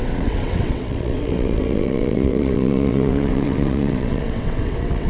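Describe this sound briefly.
Kawasaki Ninja 1000's inline-four engine running under way.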